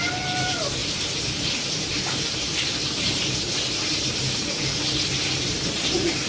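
Domestic cat giving one short, thin meow of about a second, dipping in pitch at the end, then a steady background hiss.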